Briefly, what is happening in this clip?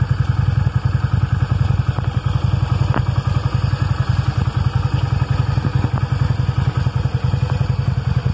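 Yamaha Dragstar 650's air-cooled V-twin idling steadily through its stock chrome exhaust pipes, a mild, even beat that sounds like a sewing machine.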